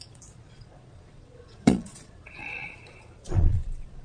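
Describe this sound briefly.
Fingers mixing rice with gravy, broken by two short metallic rings from a stainless steel bowl.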